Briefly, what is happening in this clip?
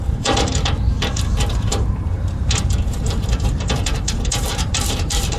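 Irregular metallic clicks and taps as a bolt and nut are fitted by hand to a bare metal under panel on a car's underside.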